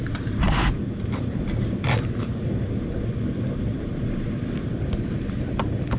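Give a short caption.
Light clicks and clinks of glass test tubes being handled in a wooden rack as potato pieces are dropped into hydrogen peroxide.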